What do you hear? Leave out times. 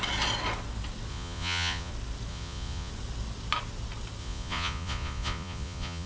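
Vegetables sizzling on a hot griddle while metal spatulas and a spoon stir them, scraping and clicking against the griddle plate several times.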